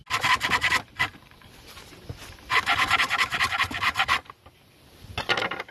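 Hand pruning saw cutting across a green bamboo pole held in a vise: quick back-and-forth rasping strokes in three bursts, the longest in the middle.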